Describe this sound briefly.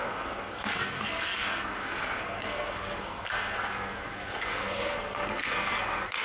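Ice hockey skate blades scraping and carving across the ice close by, with a few sharp knocks and thuds of sticks and pucks.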